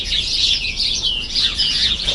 House sparrows, Gore Lane Cottages, Barwick, Herts, UK - House Sparrows
A recording of the flock of house sparrows that congregate in a large honeysuckle that sprawls over a brick shed at the rear of the cottages. A tawny owls calls, the geese occasionally honk at the top of the garden and the blue and great tits squabble on the feeders